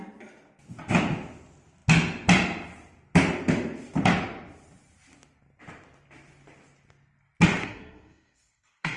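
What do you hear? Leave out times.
A series of about nine sharp knocks on the flat-pack cabinet's panels during assembly, each ringing briefly.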